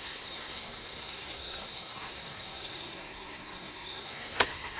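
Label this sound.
ambience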